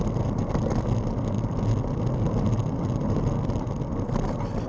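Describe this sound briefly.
Steady low rumble of a vehicle travelling along a road, its road and wind noise unchanging throughout.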